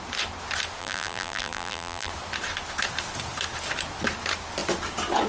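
Irregular light clicks and taps of a nut being turned off its stud by hand and a plastic air cleaner cover on a small Honda engine being handled, with a louder knock about five seconds in.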